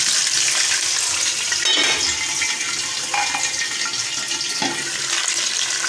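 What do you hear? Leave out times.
Milk hitting hot oil in a steel karahi, sputtering and sizzling loudly, the hiss slowly easing off.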